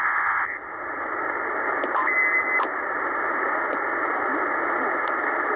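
Shortwave static hissing from a Tecsun PL-990x receiver's speaker in upper-sideband mode as it is tuned down through the 13 MHz band, sounding narrow and muffled. The hiss drops a little about half a second in, a brief high tone sounds about two and a half seconds in, and there are a few faint clicks.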